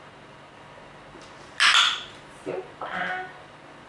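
Hand-held dog-training clicker pressed and released about two seconds in: a sharp, loud double click marking the Sheltie's imitation of lying down. A woman's voice follows briefly.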